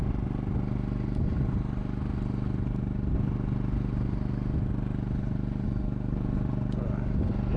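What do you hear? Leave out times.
A small engine on a fishing boat running steadily throughout.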